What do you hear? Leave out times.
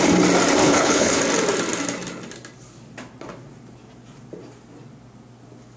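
Sewing machine stitching through the fabric and elastic of a gathered waistband.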